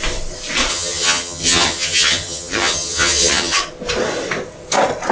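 Someone rummaging among tools to fetch a pair of pliers: irregular light knocks, clicks and rustles, with a louder knock about five seconds in.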